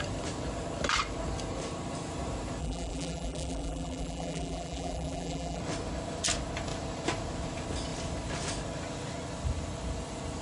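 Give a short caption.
A steady background drone with a few sharp clicks and knocks.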